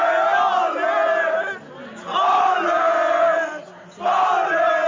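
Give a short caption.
A small group of young men singing a football chant together, loud and full-throated, in four phrases with short breaks between them.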